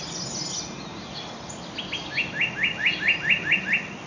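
Songbird calling over a steady low background rumble: high twittering at first, then, from about halfway, a quick run of about eight repeated down-sliding chirps, about four a second.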